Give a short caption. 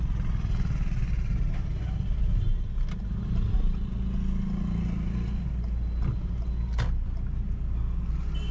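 Ford EcoSport heard from inside the cabin while driving in traffic, a steady low engine and road rumble. Other vehicles' horns give several short honks, with a few sharp knocks from the car over the road.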